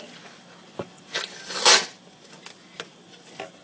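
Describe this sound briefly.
Adhesive tape being pulled off its roll and wrapped around a plastic bottle: scattered small crackles and rustles.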